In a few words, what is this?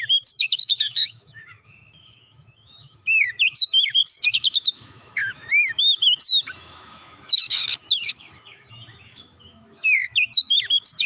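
magpie-robin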